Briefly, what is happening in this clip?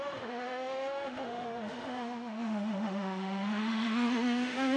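Citroën DS3 WRC rally car's turbocharged 1.6-litre four-cylinder engine driving hard through the bends.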